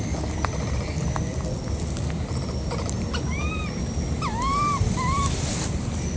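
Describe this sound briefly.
Baby monkey calling with short, arched whistling peeps in runs of three to five.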